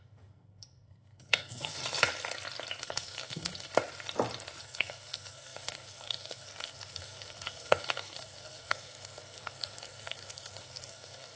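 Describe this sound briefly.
Chopped onion sizzling in oil in a stainless steel skillet, stirred and scraped with a spatula, with small sharp pops throughout.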